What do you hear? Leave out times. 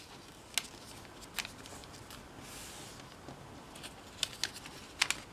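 A square sheet of origami paper being folded and creased by hand: crisp paper crackles and rustling as folds are turned and pressed flat.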